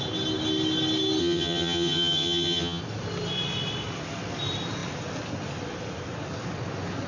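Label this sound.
vehicle horn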